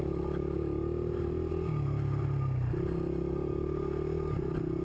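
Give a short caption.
Honda 100cc trail bike's single-cylinder four-stroke engine running under load.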